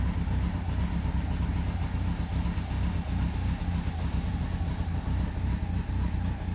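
Honda CBR1100XX Blackbird's inline-four engine idling steadily just after start-up on fresh oil, run briefly to build oil pressure. It is switched off and cuts out suddenly near the end.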